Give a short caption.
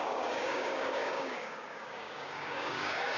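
A car driven hard with its tyres squealing.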